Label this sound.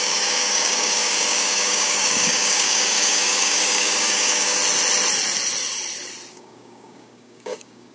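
mixer motor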